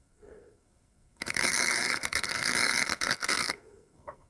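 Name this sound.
welder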